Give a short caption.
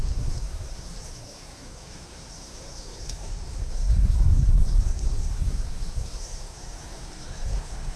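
Wind gusting on the microphone in swells.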